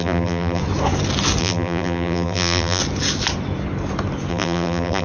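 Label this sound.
plastic bag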